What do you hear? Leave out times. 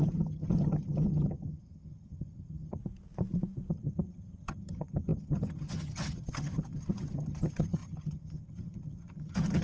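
Kayak on the move over water.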